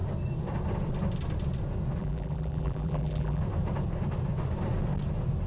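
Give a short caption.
Metro Manila MRT Line 3 train running, heard from inside the car: a loud, steady low rumble with scattered clicks and rattles throughout.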